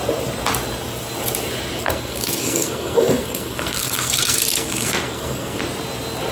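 A Numatic Henry canister vacuum running steadily while its floor tool is pushed over a rug, with grit and debris crunching and clicking up through the nozzle and wand: scattered clicks early on, then a dense burst of crackling about three and a half seconds in.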